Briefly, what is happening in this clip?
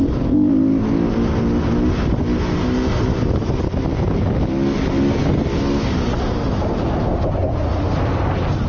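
Enduro motorcycle engine running at steady road speed, with sudden jumps between riding clips.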